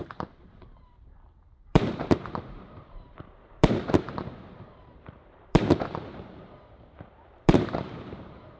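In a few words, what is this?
firework cake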